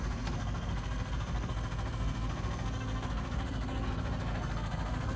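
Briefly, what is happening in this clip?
Diesel engine of a Case 648 compact backhoe running steadily with a fast low chugging while the backhoe arm is worked.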